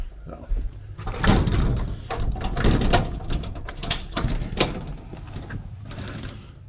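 Storm door opened with a run of knocks and clicks, and footsteps out onto a wooden deck, over the steady low hum of a lawn mower running in the distance.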